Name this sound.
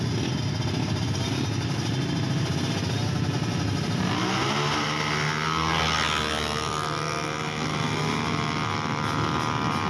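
motorcycle engine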